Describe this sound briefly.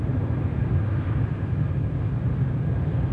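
Airbus A320-232's IAE V2500 turbofan engines running at high power in a stationary ground engine run: a steady, loud rumble with a faint whine above it.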